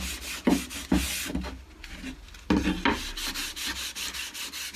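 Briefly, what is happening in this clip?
Cloth rag rubbing tung oil into a wooden picture frame in irregular strokes, with a few sharp knocks as the frame is handled on the plywood workbench.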